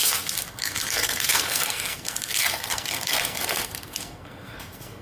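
Foil wrapper of a Magic: The Gathering booster pack being torn open and crinkled by hand, dense crackling for about four seconds before it stops.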